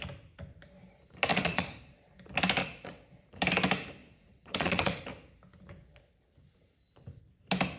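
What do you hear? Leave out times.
Handmade ratchet tap wrench clicking as it is worked back and forth to tap a thread.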